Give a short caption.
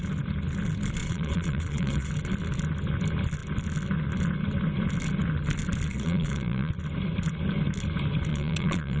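Steady, loud rush of wind over a racing bicycle's onboard camera microphone at race speed, with a low rumble and no break.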